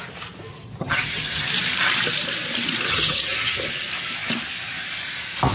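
Water running steadily, as from a tap, coming on suddenly about half a second in.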